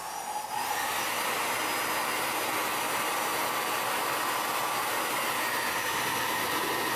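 Handheld hair dryer switching on and running steadily, a loud rush of blown air with a faint motor whine; it comes up to full strength about half a second in.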